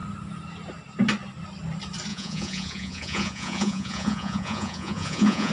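Water running from a tap into a plastic watering can, a steady hiss that sets in about two seconds in, after a short knock.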